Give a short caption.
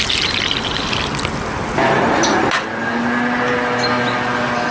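Water poured in a steady stream into a well of flour in a wooden bowl, splashing into the pool that collects there.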